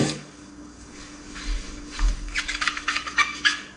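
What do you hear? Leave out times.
A chef's knife cutting a yellow summer squash over a plate, giving scattered knocks and clicks of the blade, the squash and the plate.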